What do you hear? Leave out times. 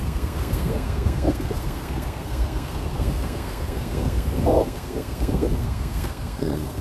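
Wind buffeting a phone's microphone: a low rumbling noise that swells and fades in gusts.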